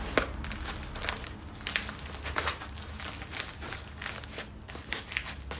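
Stiff sego gele headwrap fabric crinkling and rustling as hands tuck and adjust it on the head, in short irregular crackles.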